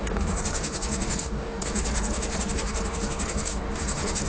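Fingertips rubbing over a steel universal BGA reballing stencil to work a freshly reballed IC loose: a fast, even scratching of about ten strokes a second that pauses briefly twice, over a steady low hum.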